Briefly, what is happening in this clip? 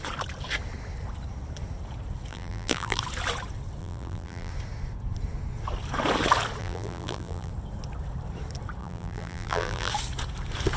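Rubber Hunter wellington boots splashing and squelching through ankle-deep mud and standing water, one step after another.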